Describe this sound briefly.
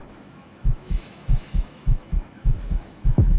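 A heartbeat-like pulse in the film soundtrack.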